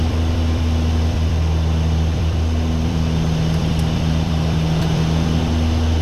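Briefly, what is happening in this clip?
Steady drone of a de Havilland Canada Dash 8-100's twin Pratt & Whitney Canada PW120-series turboprops and propellers, heard inside the cockpit on final approach, with a deep steady hum under a constant rushing noise.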